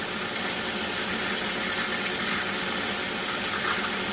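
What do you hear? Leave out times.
Myford ML7 lathe running steadily with a boring bar cutting inside the bore of the spinning workpiece, rough-boring it to just under finish size. A steady high whine from the lathe.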